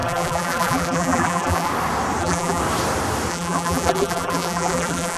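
Steady low buzzing hum, with a few faint ticks in the second half.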